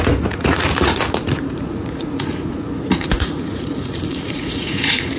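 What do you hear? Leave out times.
Plastic tub of Temptations cat treats being handled: its clear film lid crinkles and tears as it is peeled back, among scattered clicks and rattles of the tub.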